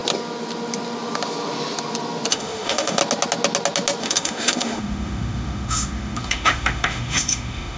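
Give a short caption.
Sharp metallic clicks and snaps of end-cutting pliers gripping and pulling old finish nails out of painted wood trim.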